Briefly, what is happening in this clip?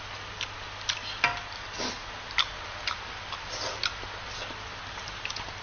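People eating spicy Korean noodles: scattered small clicks and taps of eating at irregular intervals, over a steady low hum.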